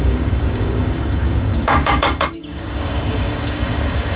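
Wooden spatula stirring beef pieces in a non-stick frying pan, with four quick, sharp knocks of the spatula against the pan about two seconds in.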